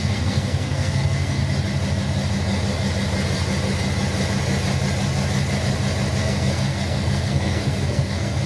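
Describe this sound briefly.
Pontiac 400 cubic inch V8 engine idling steadily.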